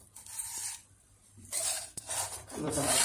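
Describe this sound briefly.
Spatula scraping and rubbing over a stone-coated nonstick frying pan as eggs fried in heart-shaped sausage rings are pried loose and lifted out, in a run of uneven scrapes.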